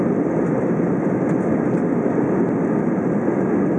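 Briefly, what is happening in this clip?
Steady cabin noise inside an Airbus A320 moving along the ground: jet engines running and the airframe rolling, holding an even level throughout.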